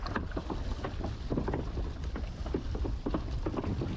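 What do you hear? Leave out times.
Wind buffeting the microphone, over waves sloshing and slapping against a floating wooden footbridge that moves with the chop.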